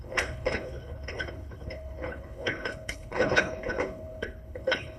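1989 Suburban's brake rotor and wheel hub spun by hand on a freshly tightened axle nut to seat the wheel bearing, with irregular light metallic clicks and clinks, several a second, over a faint steady ring.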